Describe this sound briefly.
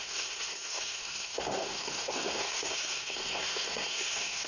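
Garlic and lemongrass frying in an aluminium stockpot with a steady sizzle, stirred with a metal ladle that scrapes and clinks against the pot again and again.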